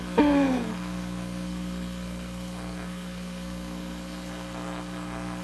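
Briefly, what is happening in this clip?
Steady electrical hum, a low even drone.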